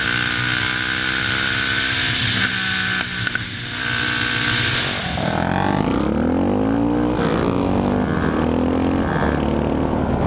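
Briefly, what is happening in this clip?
Yamaha sport quads' single-cylinder engines running hard at road speed, with wind rushing over the helmet microphone. The engine note shifts up and down with throttle and gear changes.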